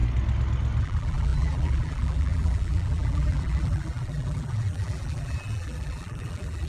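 Diesel engine of a dump truck loaded with earth, running under load as it drives away over dirt; the low rumble fades after about four seconds.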